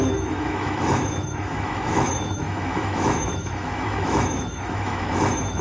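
Slot machine bonus-round sound: a bright hit repeats about once a second over a steady low drone as the win meter counts up while prize values are collected.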